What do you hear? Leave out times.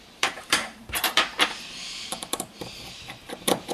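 Metal tweezers clicking and tapping on the inside of a disassembled smartphone: small sharp ticks in four short clusters, with soft handling rustle between them.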